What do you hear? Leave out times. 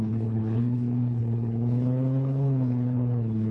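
1982 Toyota Cressida's engine pulling the car at steady revs.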